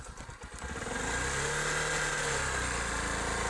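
Motorcycle engine ticking over with a sharp click near the start, then revving as the bike pulls away. The engine note rises and falls back to a steady run about one and a half seconds in, with wind hiss on the microphone as it gets under way.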